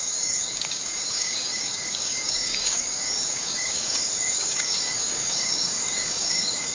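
Insect chorus: a continuous high trill with short rising chirps repeating two or three times a second, over a soft hiss.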